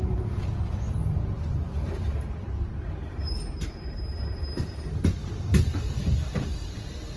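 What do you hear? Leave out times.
Interior of a Higer KLQ6126GEV battery-electric city bus on the move.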